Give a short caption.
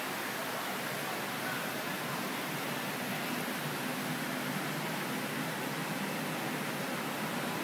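Heavy rain pouring steadily onto the station platform and its canopy roof, an even rushing downpour.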